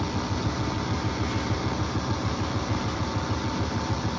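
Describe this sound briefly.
Steady low mechanical rumble with a faint steady hum.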